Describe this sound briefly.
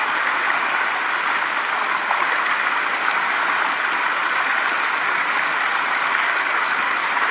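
A steady, even rushing noise with no distinct sounds in it.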